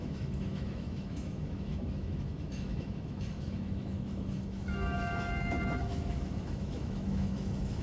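Steady running rumble of an Indian Railways passenger train's wheels on the rails. Just past the middle, a train horn sounds one multi-tone chord for about a second.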